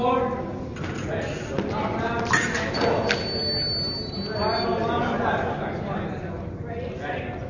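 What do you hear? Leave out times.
Fencing bout: sharp clicks and knocks of blade contact and footwork on the strip.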